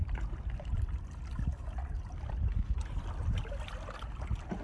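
Steady rushing of sea water with wind rumbling on the microphone, and a few faint wet clicks as meat is worked out of a cooked conch shell.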